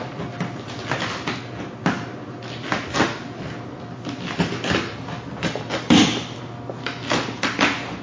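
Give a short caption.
Hard felt-edged application card swiping vinyl wrap film down onto a car hood while the loose vinyl sheet crinkles as it is lifted and stretched: irregular scrapes and rustles.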